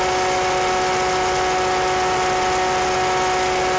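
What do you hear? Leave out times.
Tractor-driven chipper-grinder running at speed with a steady whine over the tractor's engine.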